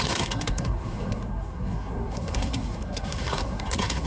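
Rustling and crackling of a fast-food paper bag and wrapper as chicken nuggets are taken out, loudest at the very start, with soft chewing and scattered faint crackles over a low steady rumble inside a parked car.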